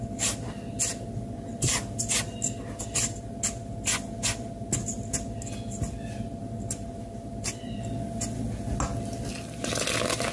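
Silicone spatula stirring dry flour and sugar in a stainless steel mixing bowl: a run of faint scrapes and light taps against the bowl. Near the end, a brief splashing pour as liquid goes from a glass measuring cup into the flour.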